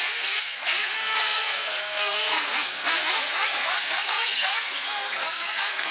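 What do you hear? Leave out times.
Several 1/8-scale nitro RC buggy engines revving hard, their pitch rising and falling rapidly as the buggies accelerate and brake around the track. The engines overlap one another, so the pitch never settles.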